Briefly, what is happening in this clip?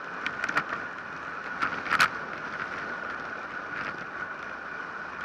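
Steady rush of wind on an action camera's microphone, mixed with tyre noise from a road bicycle coasting fast downhill.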